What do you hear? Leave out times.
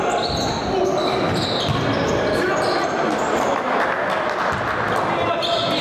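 Live basketball game in a gymnasium: a basketball repeatedly bouncing on the court floor, with players and spectators calling out and the sound echoing around the hall.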